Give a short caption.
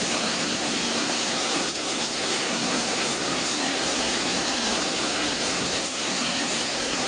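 Fast-flowing floodwater rushing down a street, a steady loud rush of water.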